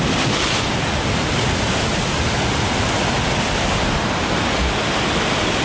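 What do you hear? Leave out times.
Heavy surf breaking and washing over a rocky reef shoreline.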